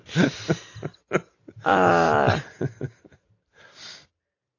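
Men's wordless vocal sounds: short vocal noises and breaths, then a drawn-out voiced sound lasting under a second, and a breath about four seconds in before the sound drops out.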